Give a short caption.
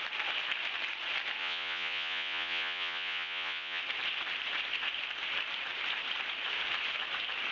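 Audience applauding steadily, starting as the choir's final chord ends.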